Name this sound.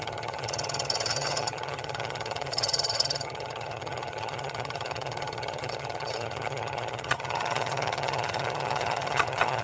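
key cutting machine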